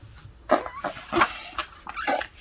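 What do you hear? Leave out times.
A picture book's paper page being turned and handled: a few soft rustles and light taps.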